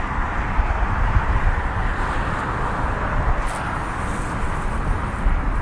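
Steady outdoor rush of wind buffeting the microphone, with a low irregular rumble, over the constant hum of traffic on the neighbouring highway bridge. There is a brief higher hiss about three and a half seconds in.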